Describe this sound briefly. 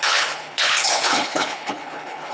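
Hammer blows on a steel drift, knocking the front fork out of a stripped 50cc scooter frame.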